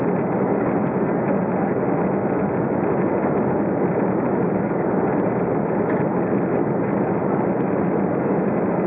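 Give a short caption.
Steady, loud cabin noise of an Airbus A330 moving along the ground: its jet engines and rolling noise heard through the fuselage at the window seat.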